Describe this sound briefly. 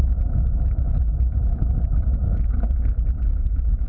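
Wind buffeting and tyre rumble picked up by a camera mounted on a moving full-suspension mountain bike: a steady, heavy low rumble.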